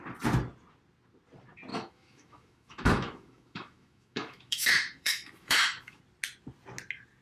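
Irregular knocks, bangs and clatter of a person moving about a room and handling things, with several sharper, louder bangs in the second half.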